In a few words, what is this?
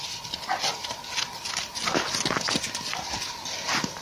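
footsteps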